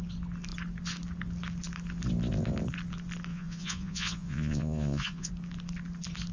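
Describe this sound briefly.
Newborn French bulldog puppies suckling at their mother's teats, with many quick wet clicks and smacks.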